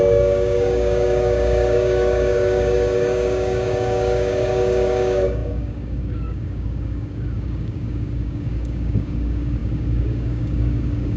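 Steam locomotive whistle blowing one long chord of several tones, then cutting off sharply about five and a half seconds in. After it comes the steady low rumble of the train running.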